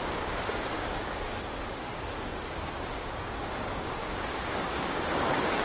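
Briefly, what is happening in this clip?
Sea waves washing steadily.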